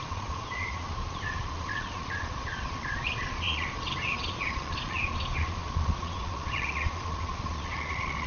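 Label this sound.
cicadas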